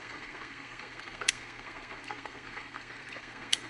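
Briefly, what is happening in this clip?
Metal shaper running a finishing pass on steel.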